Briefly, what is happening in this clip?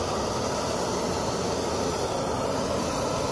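Big torch flame burning with a loud, steady, unbroken roar, charring wooden posts.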